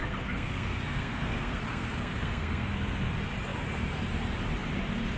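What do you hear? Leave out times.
Steady road traffic noise, an even rumble and hiss with no single vehicle standing out.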